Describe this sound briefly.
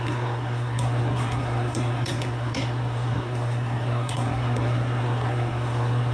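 Metal fork and knife clinking and scraping on a ceramic plate, with a handful of sharp clinks.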